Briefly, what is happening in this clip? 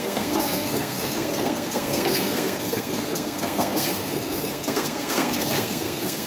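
A row of automatic paper plate forming machines running in production, with the plate conveyor: a steady mechanical din with a constant hiss and frequent irregular clicks and knocks.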